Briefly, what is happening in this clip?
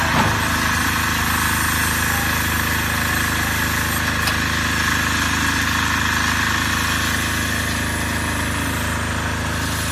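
Small battery-electric wheel loader working a sand pile: a steady low machine hum from its electric drive and hydraulics as it drives in and loads the bucket.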